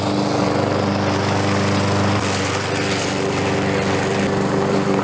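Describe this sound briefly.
Lawn mower engine running steadily as it cuts a trail through tall grass.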